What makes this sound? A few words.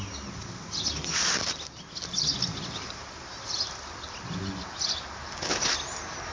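engine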